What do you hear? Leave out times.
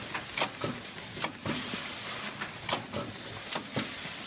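Auro AMP 500 automatic form-fill-seal pouch packing machine running while it fills and seals pouches of pulses.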